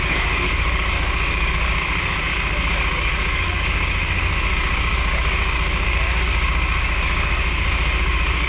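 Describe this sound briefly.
Go-kart engines idling steadily, a low rumble under an even hiss.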